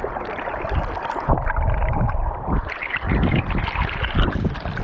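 Fast, muddy stream rushing and splashing over rocks right at the microphone, with water washing over the camera at the surface. The sound is a steady rushing with irregular splashes throughout.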